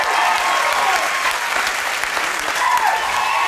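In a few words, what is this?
audience applause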